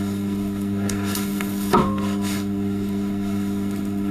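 Proxxon Thermocut hot-wire cutter switched on at its 1.5 heat setting, giving a faint, steady mains hum. A sharp click sounds about two seconds in.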